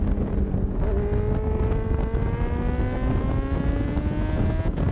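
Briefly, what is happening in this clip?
Suzuki GSX-R750's inline-four engine pulling hard, its pitch climbing in long rises broken by sudden drops at each gear change.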